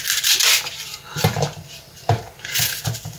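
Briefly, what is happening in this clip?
Small kitchen knife cutting pieces off raw apples held in the hand: several short cutting sounds separated by pauses.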